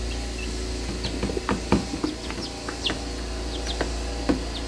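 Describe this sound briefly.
Young chicks peeping now and then, short high falling notes, with brief soft taps and rustles in their hay bedding and a steady low hum underneath.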